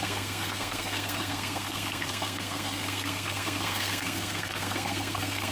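Mutton karahi gravy bubbling as it simmers in a pot, stirred with a metal ladle: a steady hiss with many small pops.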